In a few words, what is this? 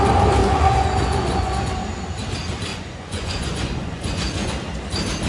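freight train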